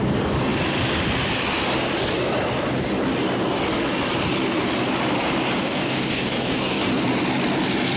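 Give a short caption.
Airliner engines running loud and steady as aircraft taxi close by: a jet and a Dash 8-400 turboprop with its propellers turning.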